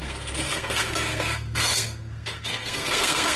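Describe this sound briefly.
Aluminium checker plate sheet being handled and fitted against the motorcycle.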